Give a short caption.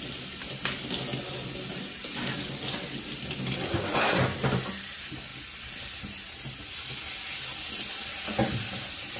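Kitchen faucet running steadily onto taro stems in a stainless steel sink as they are rinsed by hand.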